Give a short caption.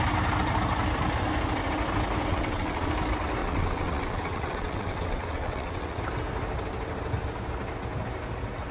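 Diesel engine of a DAF CF tractor unit idling steadily.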